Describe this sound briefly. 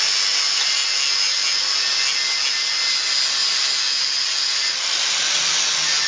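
Angle grinder with a flap disc grinding back the weld on a steel patch in a motorcycle petrol tank: a steady high whine with metal rasping, the pitch dipping briefly as it bites.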